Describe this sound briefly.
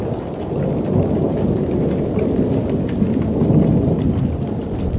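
Thunder from a thunderstorm.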